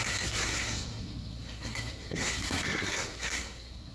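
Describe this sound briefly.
A cat rummaging with its head inside a McDonald's paper bag: the paper rustles and crinkles in irregular bursts.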